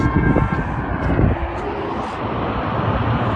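Road traffic heard outdoors, a steady rumble.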